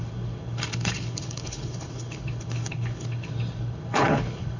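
Small paper game cards being handled, with light rustling and clicking, then a single sharp knock about four seconds in as they are set down in the box's plastic tray.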